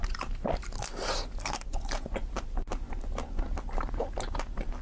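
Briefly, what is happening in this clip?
Close-miked biting and chewing of frozen ice cream bars: crunching bites with a dense run of small sharp clicks and crackles.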